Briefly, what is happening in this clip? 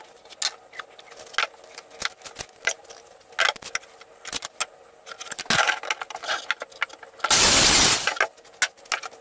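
Sheets of 3/4-inch plywood being slid and shuffled across a wooden saw table.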